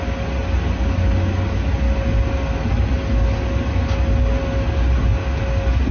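Schoma maintenance locomotive rolling slowly along depot track, heard from the cab: a steady low rumble with a constant whine above it.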